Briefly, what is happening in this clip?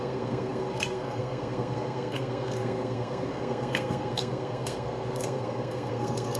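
Close-miked chewing and wet mouth sounds, with scattered small clicks and light taps of a fork on a glass platter, over a steady low hum.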